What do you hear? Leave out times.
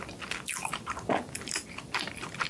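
Close-miked biting and chewing of a crème brûlée doughnut's chewy, moist dough, with irregular sharp crackles and wet mouth clicks.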